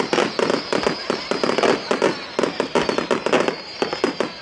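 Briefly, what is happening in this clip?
Fireworks display in a rapid barrage.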